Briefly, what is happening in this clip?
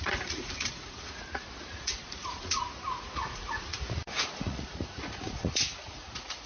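Dry branches crackling and snapping as they are piled into a wood fire burning in a clay tandoor. There are scattered sharp cracks.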